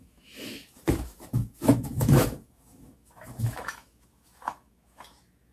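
Handling noise from sorting through a cardboard box of boxed and bottled items: packaging rustled and knocked in irregular short bursts with quiet gaps, the busiest stretch a little over half a second in.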